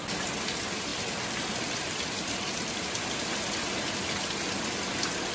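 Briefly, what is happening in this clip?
Heavy rain pattering steadily on leaves and foliage.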